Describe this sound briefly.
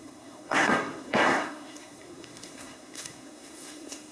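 Baby monkeys eating jackfruit on a table.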